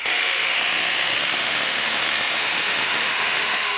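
Milwaukee M18 FUEL 2853-20 impact driver hammering steadily as it drives a 4-inch lag screw into fresh hardwood. A short whine of the motor spinning freely gives way to the rapid impacting about a quarter second in.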